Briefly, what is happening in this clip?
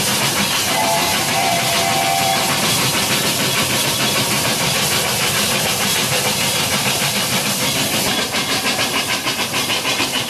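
Toy train running along its track with a steady, rhythmic rattle. The sound fades.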